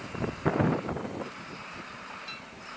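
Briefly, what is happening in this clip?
Blizzard wind gusting and buffeting the microphone in rushing swells.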